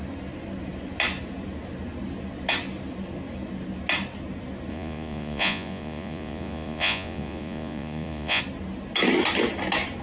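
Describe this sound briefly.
Steel food bowls clattering and scraping irregularly on a wooden floor.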